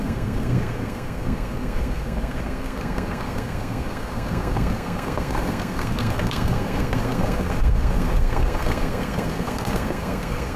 Brady Ave, Bozeman, Montana - Thunderstorm gearing up in Bozeman.
From a bedroom windowsill, a thunderstorm rolls across Bozeman.